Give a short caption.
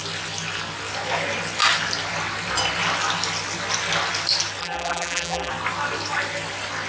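Chakali deep-frying in hot oil in a kadhai: a steady sizzling, bubbling crackle.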